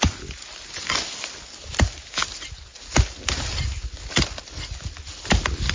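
Hoe chopping into soil and leaf litter to dig out a bamboo shoot: five sharp strikes, roughly a second apart, with quieter knocks between them.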